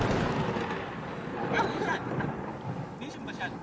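A thunderclap comes in suddenly and loud just after the start, then dies away slowly over the following seconds.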